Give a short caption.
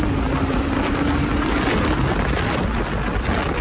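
BMW 440i's turbocharged 3.0-litre B58 inline-six, with a catless downpipe, heard from inside the cabin under a hard full-throttle pull.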